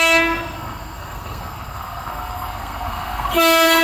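Electric locomotive's horn sounding a steady single note that cuts off about half a second in, then the rumble of the approaching train growing louder, then a second short horn blast near the end.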